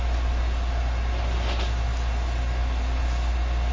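A steady low hum of room noise with a thin steady tone above it, and no speech.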